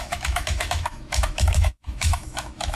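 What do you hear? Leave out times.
Computer keyboard typing.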